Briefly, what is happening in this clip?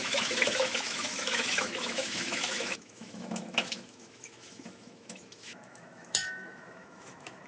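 Kitchen work sounds.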